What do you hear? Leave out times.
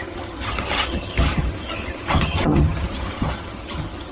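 Irregular wooden knocks and clatter of boards being handled and set onto a wooden cabinet frame, with small clusters of bumps now and then.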